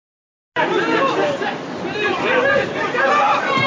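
Dead silence for under a second, then several voices starting at once, shouting and talking over one another: players and onlookers at an amateur football match.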